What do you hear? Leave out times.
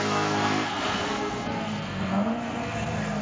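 Car engine revving hard through a burnout, its rear tyres spinning on the pavement.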